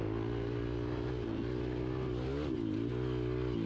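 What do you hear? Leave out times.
A Kawasaki KLX pit bike's small single-cylinder four-stroke engine revving up and down again and again as it is ridden through the turns of a dirt track, heard close from the rider.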